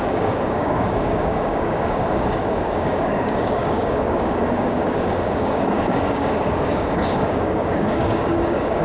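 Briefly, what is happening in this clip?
JR Chuo Line rapid electric train running steadily along the line, heard from inside the front car: a continuous rumble of wheels and motors with a few short knocks.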